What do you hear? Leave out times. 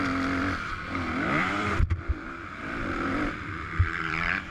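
Motocross dirt bike engine running at race speed, its pitch climbing and dropping again and again as the rider works the throttle and gears, with scattered short thuds over the rough dirt.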